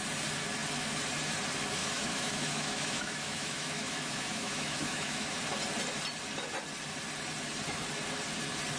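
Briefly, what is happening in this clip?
Chicken, lotus root and bell peppers sizzling and steaming in a frying pan on an induction hob, over the hob's steady hum.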